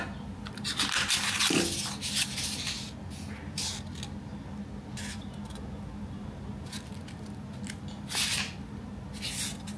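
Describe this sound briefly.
A few sharp clicks and knocks over a steady low hum.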